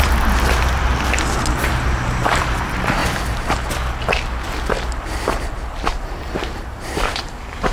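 High-heeled shoes walking: a steady run of sharp clicks, a little under two steps a second, growing fainter toward the end. A low steady hum sits underneath and dies away about halfway through.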